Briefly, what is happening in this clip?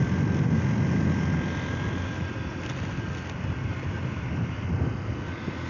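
The engine of a moving road vehicle running steadily while driving along a road, with continuous road noise.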